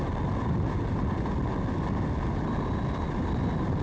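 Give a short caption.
Freefall wind rushing over a skydiver's helmet-mounted camera microphone, a loud, steady noise.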